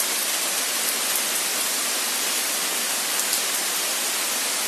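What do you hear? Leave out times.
Steady rain falling on trees: an even hiss with faint scattered drop ticks.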